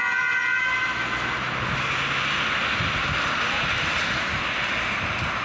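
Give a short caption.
Rushing road and traffic noise.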